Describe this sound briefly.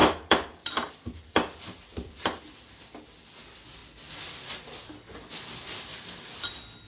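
Brass mortar and pestle pounding garlic cloves.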